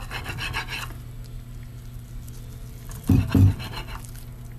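Kitchen knife sawing through a nori-wrapped sushi roll, a scratchy rasp in the first second, then two sharp knocks about a third of a second apart a little past three seconds in as the blade strikes the plate beneath.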